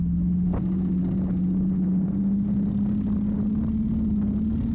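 BMW E38 7 Series V12 engine running under load, heard from inside the cabin, its note rising slowly as the car pulls along. A single knock about three-quarters of a second in.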